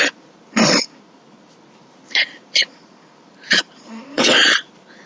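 A person's short, breathy vocal sounds, about seven brief bursts spaced over a few seconds, like coughs or throat clearing.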